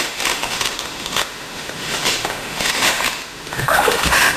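Gift-wrapping paper crinkling and rustling in short, irregular crackles as a Bengal cat pushes her head into a wrapped present, growing louder about four seconds in.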